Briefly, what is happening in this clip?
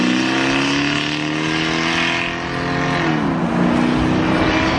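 Mercedes 280 SE with a swapped-in V8 accelerating away.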